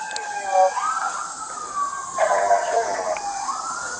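Emergency vehicle siren wailing, its pitch sweeping slowly down and back up in long cycles of about two seconds.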